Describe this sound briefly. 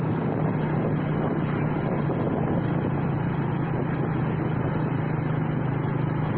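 Steady drone of vehicle engines at road speed, with wind noise on the microphone.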